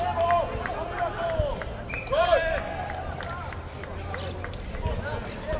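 Rugby players shouting across an open pitch: a string of short, separate calls, the loudest about two seconds in, with scattered light clicks among them.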